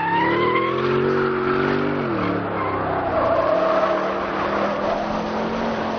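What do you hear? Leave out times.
Bentley Continental GT engine rising and falling in pitch as the car slides through corners, with its tyres squealing in wavering, pitched howls in two bouts.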